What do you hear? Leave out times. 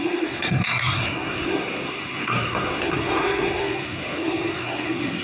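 Potato halves sizzling in hot oil in a kadai, with a steel spatula knocking and scraping against the pan a few times as the fried potatoes are lifted out.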